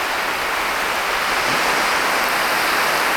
Frederiksvej, Nexø, Denmark - Small waves
Small waves, from sandy beach
Petites vagues, plage de sable